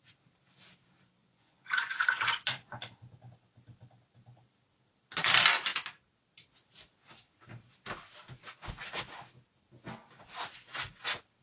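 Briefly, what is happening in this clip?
A watercolour brush being rinsed in a water jar: splashes and drips, with small clicks and knocks as brushes and tools are handled on the painting table.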